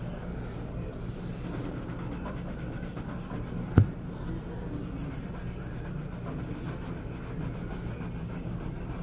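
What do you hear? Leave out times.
Colored pencil scratching across paper as it shades in a coloring-book page, over a steady low hum.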